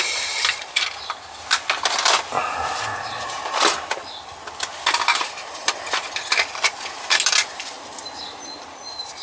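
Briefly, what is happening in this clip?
Small brass faucet seats clinking and rattling in a metal parts case as gloved fingers rummage through them. The clicks come in quick bursts.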